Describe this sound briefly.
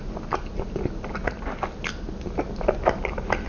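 Close-miked chewing and biting of soft cheese and spinach ravioli in tomato sauce: a long string of small, sharp, wet mouth clicks and bites.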